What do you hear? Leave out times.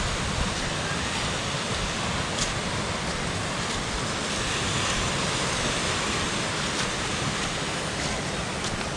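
Sea surf washing and breaking on a rocky shore, with wind rumbling on the microphone.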